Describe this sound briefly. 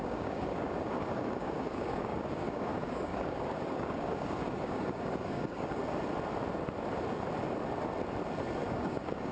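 Steady, loud rush of airflow over a GoPro Hero2 riding on a Multiplex Easystar RC plane in flight, mixed with the drone of the plane's pusher brushless electric motor and small propeller.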